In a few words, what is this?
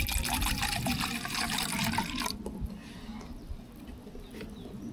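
pouring liquid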